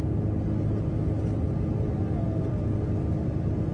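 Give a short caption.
Airbus A330 cabin noise in flight: a steady jet-engine and airflow drone with a low hum.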